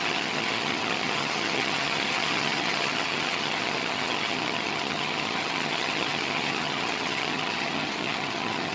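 HO scale model freight train running around the track: a steady hiss and rumble of wheels on the rails with a faint motor whine.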